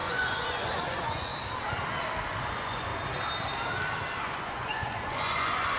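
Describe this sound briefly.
Volleyballs being hit and bouncing, sharp thuds repeated throughout, over a steady din of many overlapping voices echoing in a large hall.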